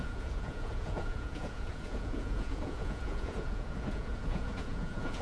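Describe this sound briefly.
WCAM-1 electric locomotive's traction motors running at speed with a steady high whine, over a low rumble and the irregular clicks and clatter of wheels on rail joints.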